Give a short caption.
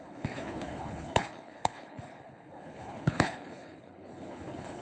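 Fireworks going off: an irregular string of sharp bangs and crackles, a few loud reports standing out among many smaller pops.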